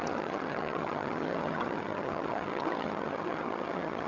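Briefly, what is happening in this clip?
Steady rush of a river's current flowing over riffles, with a few faint clicks.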